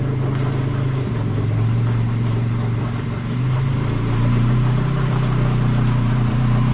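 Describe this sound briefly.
Polaris 570 quad's engine running as it pulls a pickup truck into the shop, getting louder as it comes closer.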